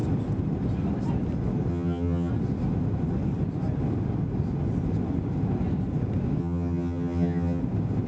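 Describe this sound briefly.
Steady low rumble inside the cabin of a Boeing 737-800 on landing approach with flaps extended: airflow and its CFM56 engines, even in level throughout.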